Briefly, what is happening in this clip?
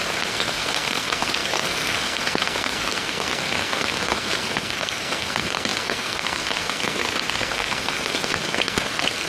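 Torrential rain pouring steadily, with scattered louder drops striking close by.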